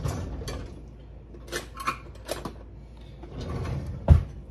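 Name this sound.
can and bowl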